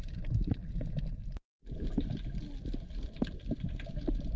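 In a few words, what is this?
underwater water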